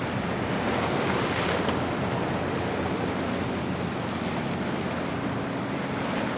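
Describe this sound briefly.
Powerboat engines running at speed as boats pass, their hum sliding in pitch early on and steadier later, over the rush of water from the hulls and wakes and wind on the microphone.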